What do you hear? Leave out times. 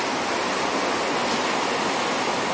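Ocean surf breaking and washing ashore, a steady rushing noise.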